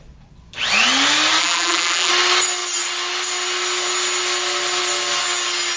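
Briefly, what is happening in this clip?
Corded angle grinder with a cut-off disc cutting a steel angle bar.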